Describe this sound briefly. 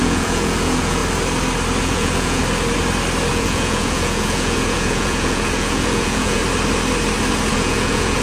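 Diesel engine of a self-loading concrete mixer running steadily while its hydraulic loading arm is worked.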